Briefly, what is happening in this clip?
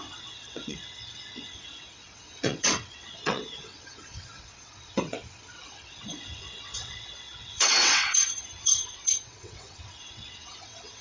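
Hammer blows on metal parts under a Toyota Land Cruiser, struck upward at irregular intervals.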